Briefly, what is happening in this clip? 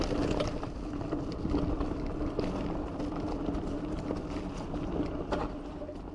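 Giant Fathom 2 hardtail mountain bike descending a dirt trail: tyres rolling over dirt and roots, with scattered knocks and rattles as the bike takes bumps. Under it runs a steady buzz from the rear hub freewheeling while coasting, and wind rumbles on the microphone.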